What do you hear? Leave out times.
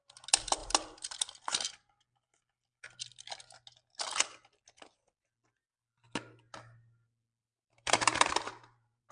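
Die-cast toy cars and their cardboard boxes being handled: scattered clicks, taps and cardboard scrapes.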